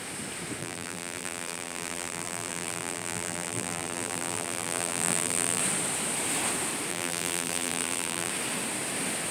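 Ocean surf washing and foaming through a narrow channel between rocks: a steady rushing of white water that swells a little about halfway through.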